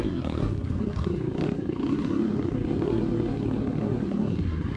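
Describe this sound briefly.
Dirt bike engines running at low trail speed, the note rising and falling with the throttle.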